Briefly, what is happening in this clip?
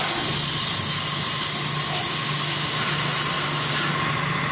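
Pneumatic spray gun spraying ML anti-corrosion cavity compound, hissing in many short bursts.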